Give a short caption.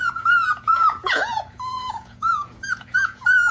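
Month-old Golden Retriever puppies whimpering and whining.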